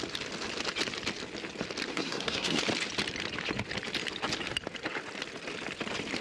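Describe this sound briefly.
Wind buffeting an action camera's microphone while a 2008 Intense Tracer mountain bike is ridden over rough, rocky trail: continuous tyre rumble with a dense stream of rattles and knocks from the bike.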